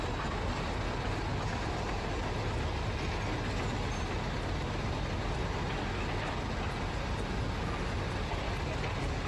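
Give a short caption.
Green Mover articulated low-floor tram running through a street junction over the track crossings, a steady rolling rumble mixed with passing road traffic.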